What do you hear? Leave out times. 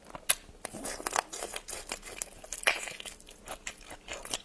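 Close-miked eating of shell-on prawns: biting, crunching and chewing, with many small crackling clicks and a few louder crunches.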